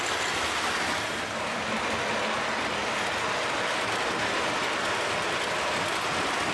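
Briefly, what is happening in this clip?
Hornby Silver Seal model steam locomotive running on OO-gauge track with its tender-drive motor, hauling a rake of coaches. It makes a steady whirring rumble of motor and wheels on the rails.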